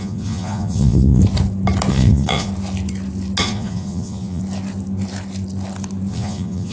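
Plastic spatula stirring a wet mixture of shredded chicken, grated vegetables and raw egg in a glass bowl. Sharp taps of the spatula against the glass come at the start and several times later, with a squelchy churning about half a second in.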